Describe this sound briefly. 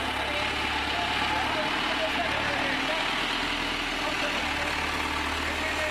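Diesel engine of an older John Deere farm tractor running steadily at low revs.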